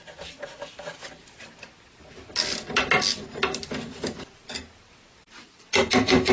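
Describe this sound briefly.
Hand tools working the bolts of a rusty Hanning bench grinder: scattered metal clicks, clinks and short scraping turns.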